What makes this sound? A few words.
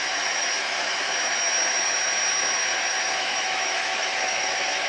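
air pump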